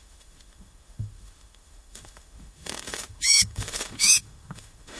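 A captured bird in the hand gives two short, loud, high-pitched calls about two-thirds of a second apart, just after a brief rustle.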